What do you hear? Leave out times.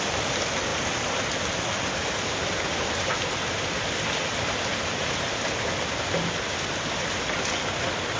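Heavy rain pouring down steadily as an even, dense hiss.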